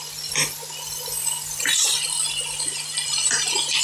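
A wooden spatula stirring pork, broccoli and carrots in a wok, scraping and knocking against the pan over a steady sizzle. A sharp knock about half a second in is the loudest sound, with a few lighter knocks and scrapes later.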